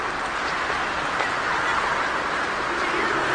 Busan Museum of Modern Art 1